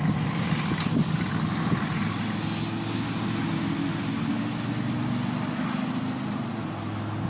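Motor vehicle engine running steadily with a low hum.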